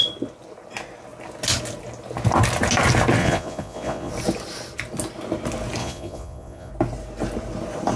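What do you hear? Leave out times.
Pot of leafy black soup bubbling on the boil, with scattered clicks and knocks from a wooden spoon stirring it against the pot.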